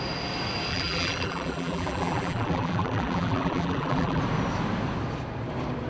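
Passing traffic: a steady rumbling hiss that swells in the middle, with a thin high whine in the first second and a half.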